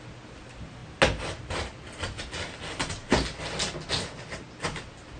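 A cardboard shipping box being opened with a box cutter: scattered light scrapes and ticks, with two sharper knocks, one about half a second in and another about three seconds in.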